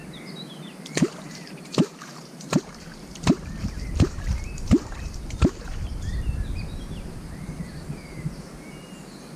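A catfish clonk struck on the water seven times, about one stroke every three-quarters of a second. Each stroke is a short plop dropping in pitch, the call used to draw wels catfish to the bait. Birds chirp faintly.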